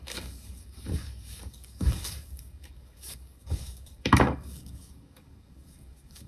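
Handling noises as crocheted paper-yarn pieces are picked up and worked by hand: a few soft knocks and rustles, the loudest about four seconds in, then only faint handling.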